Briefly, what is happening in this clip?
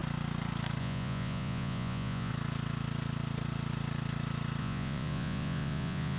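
Small gasoline engine of a hydraulic log splitter.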